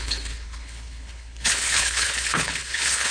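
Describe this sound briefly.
Crinkling and rustling of wrapping as blue glass cruet bottles are unwrapped and pulled out of a plastic storage tub.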